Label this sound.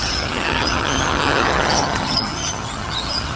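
road traffic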